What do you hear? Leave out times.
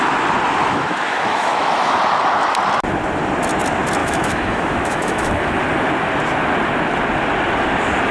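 Jet airliner engines running loudly: a broad, steady rumble with a thin whine that slowly falls in pitch.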